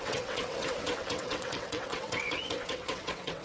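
A crowd of fans clapping in unison at a steady rhythm, about four claps a second.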